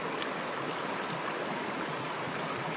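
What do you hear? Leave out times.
Steady rush of a flowing stream, an even wash of water noise that breaks off for an instant several times.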